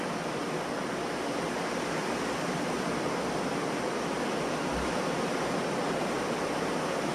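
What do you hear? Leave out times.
Ocean surf breaking on a beach: a steady, continuous wash of waves.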